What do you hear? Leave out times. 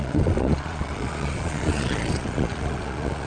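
Street traffic, mostly motorcycle engines running past, with wind rumbling on the microphone.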